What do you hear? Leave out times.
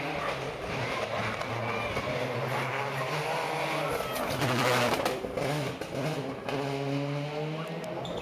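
Rally car engines on a tarmac special stage: a car brakes into a hairpin and accelerates hard away, its revs climbing and dropping through repeated gear changes, with sharp cracks from the engine among the shifts.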